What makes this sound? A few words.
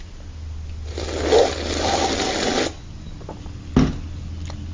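power tool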